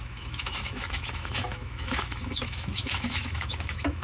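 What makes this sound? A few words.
quail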